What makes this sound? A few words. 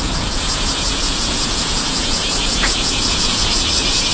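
cicada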